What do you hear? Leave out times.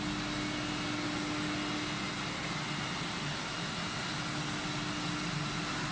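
Honeycomb desiccant dehumidifying dryer running on test: a steady machine whir and hum.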